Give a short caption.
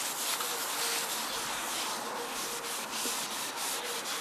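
Gloved hands rubbing and buffing an oil finish into an olive wood burl and epoxy resin tabletop: a continuous scrubbing, swishing friction noise as the palms work over the surface.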